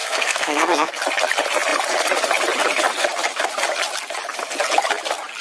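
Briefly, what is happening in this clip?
Water splashing and sloshing hard in a plastic basin as a muddy plastic mask is scrubbed by hand under the water.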